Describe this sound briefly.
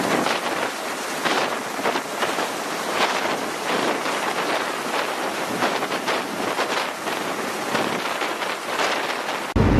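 MV-22 Osprey tiltrotor noise across edited cuts. First comes a gusty rush of rotor and turbine noise out on the flight line.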